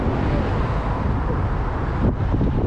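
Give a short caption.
Road traffic running steadily in the lane beside the walkway, with wind on the microphone adding a low rumble.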